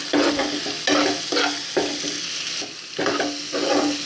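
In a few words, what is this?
stirring spoon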